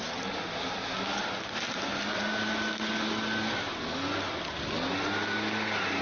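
A motor engine running, its pitch rising, holding and falling several times.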